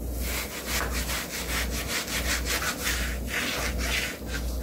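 Kitchen knife sawing back and forth through a slab of raw, machine-scored beef on a plastic cutting board: a quick run of faint scraping strokes.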